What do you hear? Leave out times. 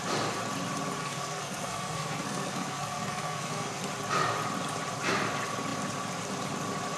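Kason Vibroscreen vibratory screener running steadily with a constant machine hum and rattle while a dark slurry is poured onto its screen, with some liquid splashing.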